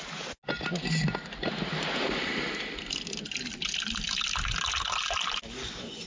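A drink poured from a stainless steel vacuum flask into a plastic cup, a splashing, trickling pour that grows louder and then stops suddenly about five seconds in.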